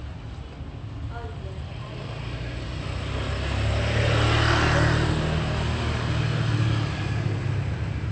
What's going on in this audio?
Soundscapes > Urban
distant and passing motorcycles baskoro 01
Ambient recording of distant motorcycle traffic recorded from a side street nearby a main road in the Baskoro area of Tembalang, Semarang City. The sound of a motorcycle passing by me can be heard in the end at around #00:14.
distant-traffic, field-recording, motorcycles, street, traffic, urban